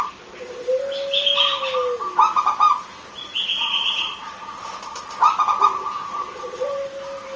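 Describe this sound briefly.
Zebra doves (perkutut) cooing: phrases of short, quick notes repeated again and again.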